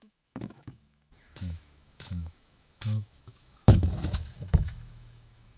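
A string of knocks and thuds as hands work on a cardboard-box pit trap dug into the ground: several short hollow thumps, then the loudest knock about four seconds in, with a short fading tail, and one more just after.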